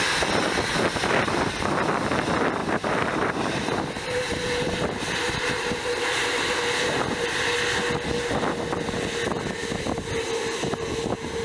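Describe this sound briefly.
Rolls-Royce Trent 7000 turbofans of an Airbus A330-900neo running steadily at low thrust as the airliner taxis past, a continuous rumble and hiss.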